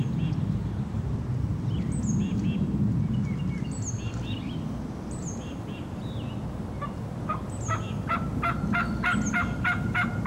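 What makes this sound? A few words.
turkey call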